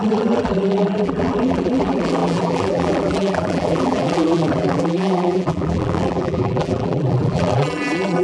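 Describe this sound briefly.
Group A rally cars (a Toyota Celica GT-Four and Subaru Imprezas) driven flat out on a tarmac stage: turbocharged four-cylinder engines revving up and down between corners and gear changes.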